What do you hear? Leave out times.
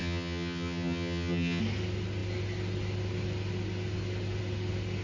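Steady low mechanical hum.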